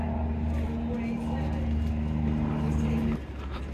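A motor vehicle engine running steadily in the street, a low hum with a constant pitch that cuts off suddenly about three and a half seconds in, over a general street rumble.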